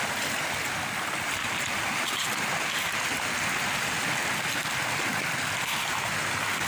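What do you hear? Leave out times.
Small sea waves washing in and breaking among shoreline rocks: a steady rush of surf, with a few splashes as someone wades through the shallows.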